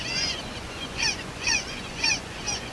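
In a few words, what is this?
goose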